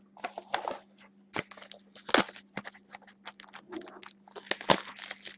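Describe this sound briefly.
Foil trading-card pack wrappers and plastic card holders crinkling and crackling as packs are torn open and cards handled, in irregular bursts. A faint steady hum runs underneath.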